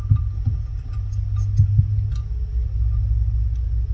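Soft knocks and a few faint light clicks from a metal carburetor off an OMC Cobra 2.3 boat engine being handled and worked loose by hand, over a steady low hum.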